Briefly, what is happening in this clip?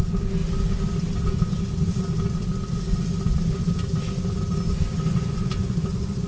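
Fire whirl burning inside a wood-gas (TLUD) burner: a steady low rumble with a faint steady hum over it and a few faint ticks.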